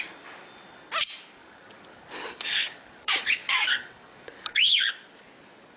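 Pet budgerigar chirping and chattering: a string of short, sharp chirps and whistles with pauses between them, some gliding up and then down in pitch.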